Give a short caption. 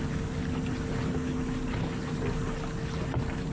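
Minn Kota Ultrex electric trolling motor on a bass boat running with a steady low hum, under wind and water noise.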